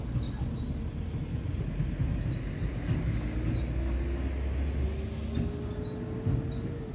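Motor vehicle engine running close by with a heavy low rumble, a whine rising slowly in pitch through the second half as it speeds up, then falling away just before the end.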